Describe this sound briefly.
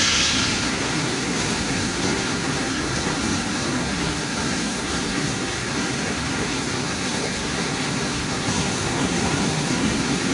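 Textile waste recycling line running: the steady din of a row of NSX FS250 fibre-processing machines and their ducting.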